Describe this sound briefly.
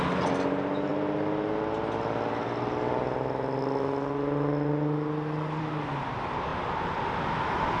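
Road traffic passing close by: cars, a truck and a bus go past over a steady hum.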